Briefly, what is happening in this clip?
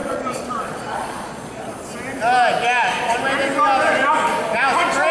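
Several voices shouting at once in a gym: coaches and spectators yelling to the wrestlers during the bout.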